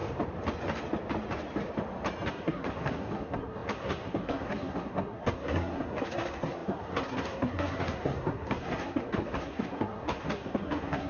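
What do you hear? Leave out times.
Railway carriage wheels clacking over rail joints in a steady, rapid rhythm as a train runs along the track, with a few heavier low thuds mixed in.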